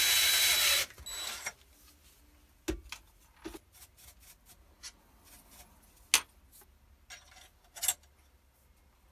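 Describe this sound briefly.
A cordless drill turns a cutting tool into a pistol slide clamped in a vise, cutting the recess for a reverse recoil plug.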